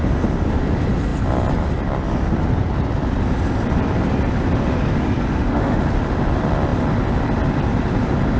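Aprilia RS 125 two-stroke single-cylinder engine pulling hard at speed, with heavy wind rush on the microphone. Faint rising engine notes come through about one and a half seconds in.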